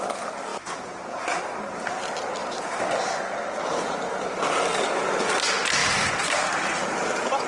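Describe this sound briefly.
Skateboard wheels rolling and pushing along a smooth concrete floor, with several heavy thumps of the board popping and landing spread through the run.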